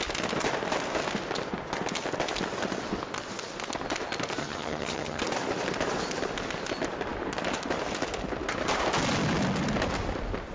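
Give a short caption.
Fireworks and firecrackers going off in a dense, unbroken barrage of bangs and crackling.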